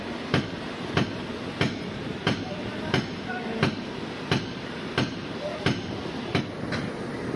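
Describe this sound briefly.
Firefighters forcing a door, driving a pry bar with a hammer.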